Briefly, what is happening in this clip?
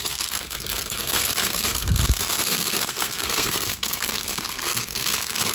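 Packaging crinkling and rustling continuously as it is handled and opened, with crackly clicks throughout.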